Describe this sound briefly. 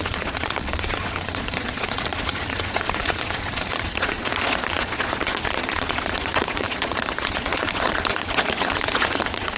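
Spring rain falling on grass, leaf litter and plants: a steady hiss with scattered sharp ticks of single drops striking close by.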